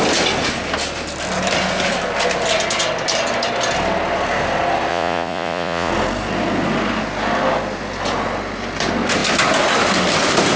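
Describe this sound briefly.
Backhoe loader's diesel engine running while its front bucket pushes down and crushes sheet-metal panels and metal grilles.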